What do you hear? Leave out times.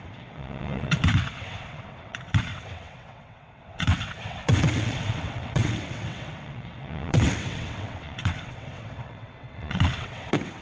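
Fireworks going off.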